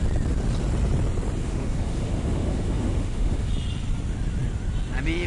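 Wind buffeting a phone microphone on a moving motorbike, over the bike's running engine and tyre noise: a loud, steady, deep rumble with no distinct events.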